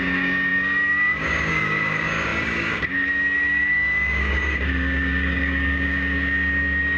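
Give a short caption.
Ginetta G50 race car's V6 engine heard from inside the cabin, revving up through the gears with a short break at each shift, and dropping in pitch on the downshifts, over and over. A steady high whine runs under it.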